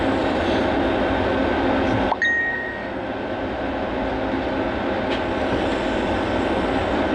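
Steady mechanical hum of a refrigerator compressor running during a repair test. About two seconds in there is a single sharp metallic clink that rings briefly. The sound stops abruptly near the end.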